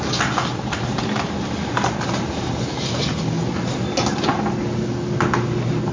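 Scattered light clicks and taps, irregular and a few a second at most, over a faint steady hum.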